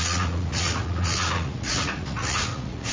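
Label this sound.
hand tool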